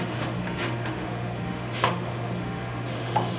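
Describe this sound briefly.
Metal spatulas scraping and tapping on the steel cold plate of a rolled ice cream machine.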